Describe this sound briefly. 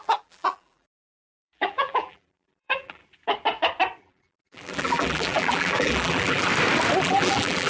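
Chickens clucking in quick runs of short clucks, broken by a few short pauses.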